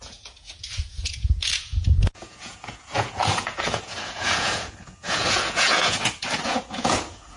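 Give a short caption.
A cardboard shipping box being opened and unpacked by hand: a blade slitting the packing tape, cardboard flaps and inserts rubbing and tearing, and plastic wrapping crinkling, in irregular bursts with short pauses and a few knocks.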